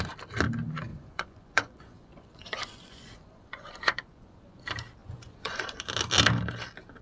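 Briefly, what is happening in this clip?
Plastic toy food pieces clicking and clattering in irregular clusters as they are handled, cut apart with a plastic toy knife on a plastic cutting board, and set down.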